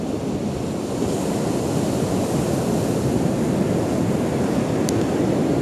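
Ocean surf breaking and washing up the beach, a steady rushing that swells a little about a second in.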